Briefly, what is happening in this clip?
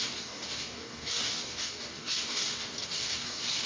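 A trampoline being bounced on.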